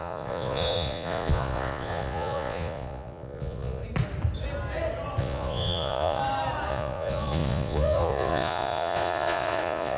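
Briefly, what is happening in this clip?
Volleyball players' voices and calls in a gym, with a few sharp knocks of a ball bounced on the hardwood floor and short high squeaks from sneakers.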